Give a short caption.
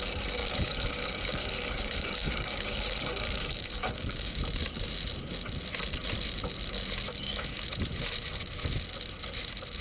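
Bicycle riding along a paved path heard from a camera on the bike.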